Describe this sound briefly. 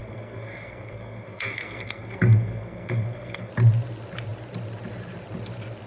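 Hands tearing and peeling the foil wrap off the top of a champagne-style plastic bottle.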